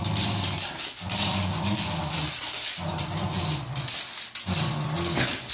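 Miniature schnauzer growling in play while tugging a rope toy: a string of low growls, each about a second long, with short breaks for breath between, over a scratchy rustling.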